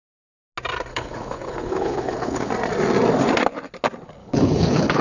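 Skateboard wheels rolling over stone paving slabs, starting about a second in and getting louder, then cutting off, followed by a few sharp knocks and a loud clack about four and a half seconds in as the board meets the wall in a nose jam.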